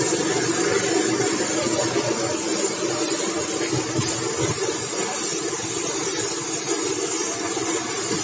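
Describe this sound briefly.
Gravity-feed spray gun hissing steadily as compressed air atomises paint onto a car bumper, over a steady low hum.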